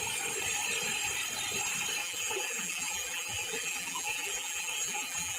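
Small waterfall pouring over mossy rocks into a pool: a faint, steady rush of falling water.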